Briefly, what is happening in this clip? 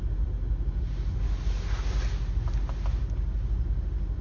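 Steady low road and engine rumble inside a moving car's cabin.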